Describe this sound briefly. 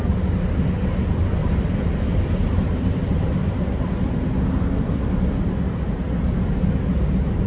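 Diesel engine of an SRT THN-class railcar running steadily as the train creeps in at walking pace: a constant low drone with no change in pitch.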